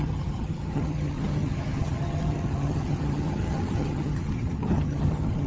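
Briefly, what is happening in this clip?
Car engine and road rumble as the vehicle climbs a steep hairpin-bend mountain road.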